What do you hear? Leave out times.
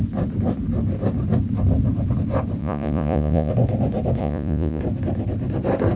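Fingertips and fingernails rubbing and scratching quickly at sticky packing-tape glue residue on a leather chair seat, working it off.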